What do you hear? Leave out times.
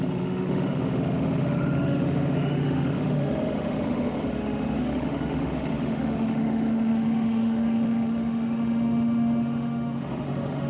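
Cummins-engined MAN 18.240LF single-deck bus with a Voith four-speed automatic gearbox, heard from inside the saloon while under way.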